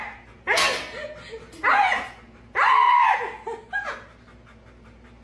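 Husky vocalizing in a string of short, pitch-bending yowls, about one a second, with a longer call about two and a half seconds in.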